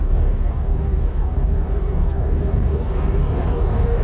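Steady low rumble of engine and tyre noise inside a moving car's cabin, with a faint steady hum over it.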